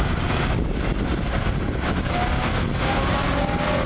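The turbofan engines of an Embraer 190 airliner running with a loud, steady rumble as it rolls down the runway after landing. About two seconds in, a whine joins the rumble and rises slowly in pitch.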